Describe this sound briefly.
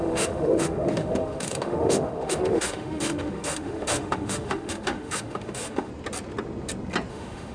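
Socket ratchet clicking as it backs out an 8 mm engine-cover bolt.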